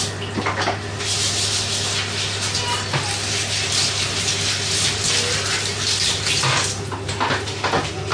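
Kitchen tap running while gloved hands are rinsed under it, the water splashing unevenly, with a few sharp knocks near the end.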